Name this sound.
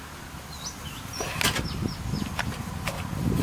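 knife chopping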